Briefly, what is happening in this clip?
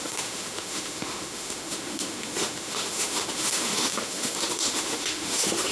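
Nylon plate-carrier fabric rustling and scraping as a plastic buckle is worked into its sleeve by hand, with scattered small clicks and taps.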